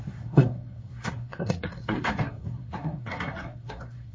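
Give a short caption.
Screwdriver clicking and scraping on a toaster oven's sheet-metal case as it is taken apart, with scattered taps and clinks of metal.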